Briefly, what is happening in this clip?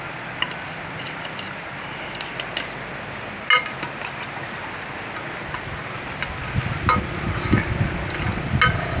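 Metal spoon stirring in a small pot and clinking against steel pots, bowls and lids: scattered ringing clinks.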